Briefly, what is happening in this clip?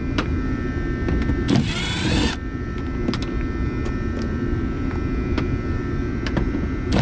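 A cordless drill spins up in three short runs on the screws of a Trane air handler's access panel, each with a rising whine. Under them is the steady electrical hum of the running unit, with a contactor buzzing inside it.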